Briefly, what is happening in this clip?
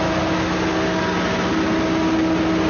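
Multitek MG129 diesel generator set running steadily.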